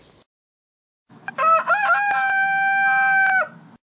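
A rooster crowing once: a few short rising notes running into one long held note, starting about a second in and lasting a little over two seconds.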